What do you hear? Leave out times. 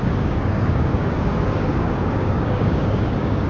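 Steady roar of a jet airliner's turbofan engines at climb power as it climbs out after takeoff.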